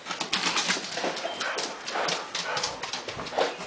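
A dog's claws clicking and skittering quickly on a hard wood floor as it hurries along, a rapid, uneven run of sharp taps.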